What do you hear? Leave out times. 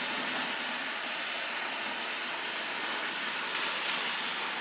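Komatsu PC240 hydraulic excavator running steadily under work, its diesel engine and hydraulics making an even mechanical noise.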